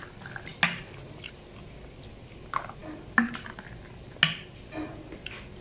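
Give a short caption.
Steel ladle scooping frothy pineapple juice from a steel pot and pouring it into a glass: a dozen or so scattered sharp clinks and taps of metal and glass, with soft pouring between them.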